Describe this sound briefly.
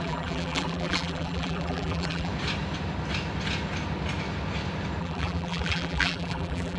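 A departing diesel-hauled passenger train's coaches rolling past and drawing away, their wheels clacking in repeated short clicks over the rail joints above a steady low hum.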